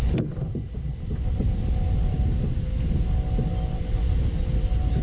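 Wind buffeting an action camera's microphone on open water: a loud, steady low rumble that dips briefly about half a second in. Faint knocks come from gear being handled on the kayak deck.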